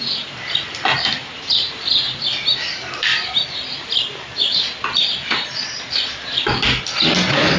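A small bird chirping over and over in short high calls. A few light knocks and, near the end, a louder clatter from a plastic glue bottle being handled and set down on a glass tabletop.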